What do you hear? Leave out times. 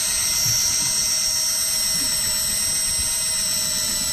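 Miya Epoch CX-4NP electric fishing reel's motor whining steadily as it winds line in under load from deep water.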